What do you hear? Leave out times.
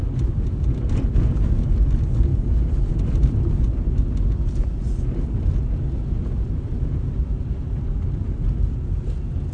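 Car on the move: a steady low rumble of road and engine noise, with a few sharp clicks.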